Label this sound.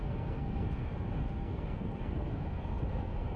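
wind noise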